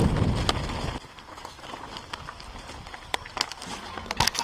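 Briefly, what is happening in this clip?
Wind buffeting the microphone of a camera mounted on a hardtail mountain bike, with tyre rumble and rattle as the bike rolls over tarmac and dirt trail.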